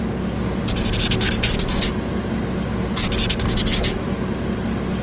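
Pen writing on paper: two runs of quick scratching strokes, the first about half a second in and the second around three seconds in, over a faint low hum.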